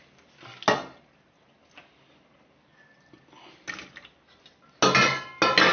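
Stainless steel pot and perforated colander insert knocking and clanking together against a steel sink: one sharp knock about a second in, then a loud run of ringing metallic clatter near the end.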